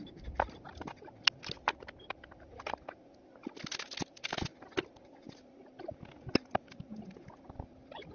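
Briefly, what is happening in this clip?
Scattered clicks, taps and short rustling bursts from small parts being handled and fitted on a wooden board: a plastic gear motor, a metal sliding bolt and a plastic glue bottle.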